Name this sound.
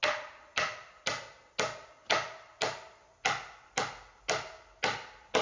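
hammering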